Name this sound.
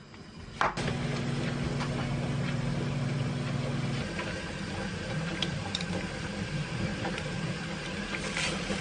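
kitchen knife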